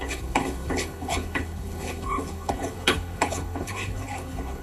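A steel spoon stirring a thick masala paste in a nonstick saucepan, scraping and clinking against the pan in irregular strokes.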